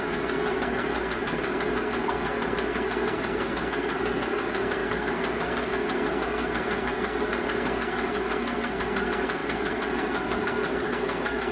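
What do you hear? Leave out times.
Film projector running: a steady mechanical whirr with a fast, even ticking from the film mechanism, unchanging throughout.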